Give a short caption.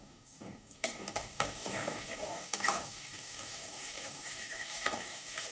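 Grated seasoning frying in hot oil in a metal saucepan.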